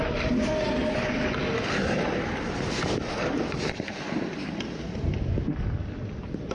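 Ice skates scraping and carving on a rink, with several sharp knocks spread through, the loudest about halfway.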